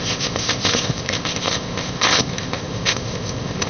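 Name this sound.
gum wrapper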